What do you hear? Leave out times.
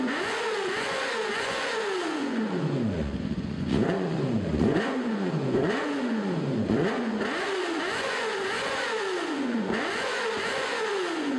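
2014 Yamaha YZF-R6's 599 cc inline-four engine breathing through a full-system titanium Akrapovič exhaust with a conical muffler.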